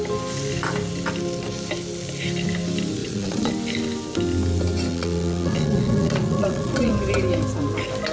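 A steel spoon stirring soaked black-eyed peas into sizzling potato-onion masala in an aluminium pressure cooker, with many short clicks and scrapes of spoon on metal.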